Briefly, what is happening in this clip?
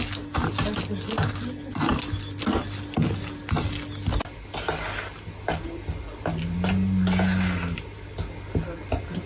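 Hands squeezing and mashing a crumbly white mixture in a stainless steel bowl.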